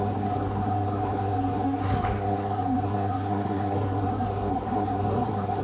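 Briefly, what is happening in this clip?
Refrigerated drinks vending machine humming steadily.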